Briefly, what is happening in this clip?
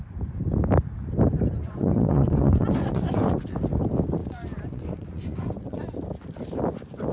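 Dogs barking in bursts as they play, mixed with people's voices.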